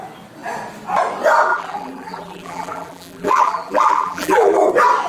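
Shelter dogs barking in concrete kennel runs: a couple of sharp barks about a second in, then a rapid run of barks over the last two seconds.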